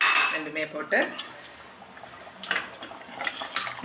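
Metal ladle clinking and scraping against a stainless-steel pressure cooker pot as curry is stirred, with a few sharp clinks in the second half.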